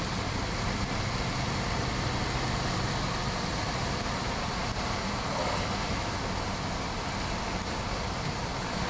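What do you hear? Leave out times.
A car cruising at highway speed: a steady mix of engine drone, tyre roar and wind noise.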